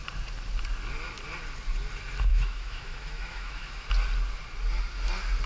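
Rustling, snow crunching and handling noise as a stuck, tipped-over snow bike is worked free of deep snow by hand, with a low rumble on the microphone and one sharp thump about two seconds in.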